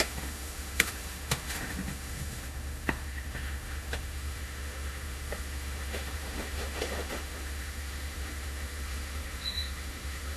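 Plastic spatula stirring chunks of seasoned raw chicken and onion in a stainless steel pot, with scattered light clicks of the spatula against the pot over a faint steady hiss and a low hum.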